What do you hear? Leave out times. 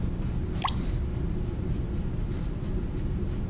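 Coloured pencil shading on paper: faint, quick scratching strokes.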